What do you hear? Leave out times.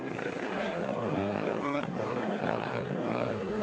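A procession of dirt bikes riding past one after another. Several engines are heard at once, their notes rising and falling as each bike revs and passes.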